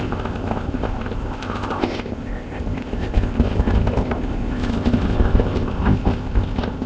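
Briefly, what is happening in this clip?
2023 Ibis Ripmo V2S mountain bike descending a dirt downhill trail: steady wind rush on the camera microphone over tyre noise, with frequent knocks and rattles as the bike runs over bumps and small jumps.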